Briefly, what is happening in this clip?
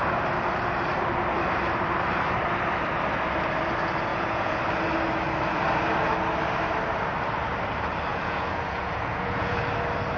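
Steady noise of interstate highway traffic, cars and tractor-trailers passing.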